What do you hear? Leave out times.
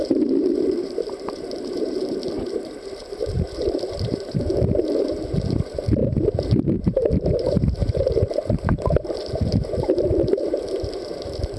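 Muffled gurgling and sloshing of water heard through a camera held underwater.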